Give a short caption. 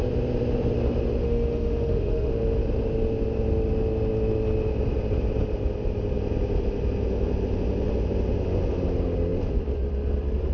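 Sportbike engine through an aftermarket SC-Project exhaust, holding a steady cruising note whose pitch sinks slowly as the bike eases off.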